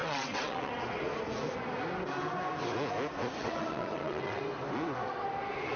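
Two-stroke supercross motorcycles revving, engine pitch repeatedly rising and falling as the throttle is worked.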